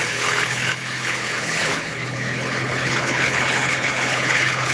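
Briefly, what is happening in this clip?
Electric wood shredder running with a steady hum while pieces of wood are fed in and chewed up, a dense grinding and rattling over the hum.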